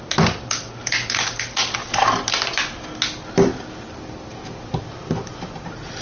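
Handling noise from a Caavo Control Center media hub: its protective plastic film crinkles and its plastic casing clicks and taps against hands and the table as it is lifted and turned over. A quick run of sharp ticks and crinkles fills the first few seconds, then only a couple of soft taps.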